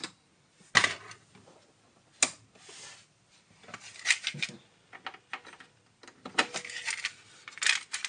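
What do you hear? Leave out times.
Plastic clicks, clacks and rattles of a cassette being loaded into a Sony three-head cassette deck: the cassette door is opened, the tape pushed into the holder and the door and transport buttons pressed.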